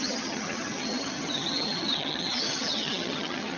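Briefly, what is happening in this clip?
A small songbird singing in woodland.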